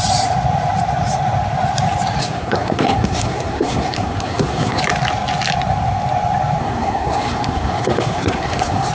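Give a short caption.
Paper and card being handled: an album photobook's pages flipped and stiff cards and plastic wrap shifted, in scattered light taps, clicks and rustles. A steady faint tone hums underneath.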